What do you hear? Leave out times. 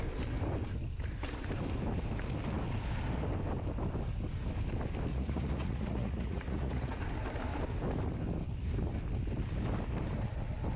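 Mountain bike descending a dirt singletrack at speed, heard from a camera on the bike: a steady rumble of tyres on dirt and wind over the microphone, with frequent rattles and knocks from the chain and suspension over bumps.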